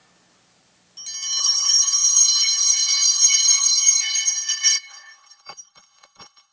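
A set of small altar bells shaken, jangling for about four seconds from a second in and then fading away, marking the priest's Communion from the chalice.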